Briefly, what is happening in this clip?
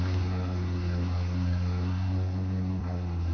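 Schield Bantam T35 cable excavator's LeRoi gasoline engine running steadily, its note shifting several times as the machine digs and swings, with a few sharp metallic knocks.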